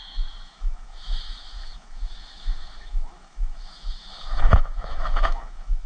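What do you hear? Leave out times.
Soft handling noise as a soft plastic stick bait is threaded onto a fishing hook.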